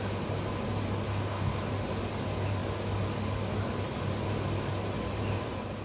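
Steady background hiss with a low hum underneath, fading out suddenly near the end.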